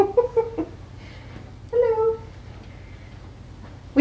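A domestic cat meowing, with one clear meow about two seconds in.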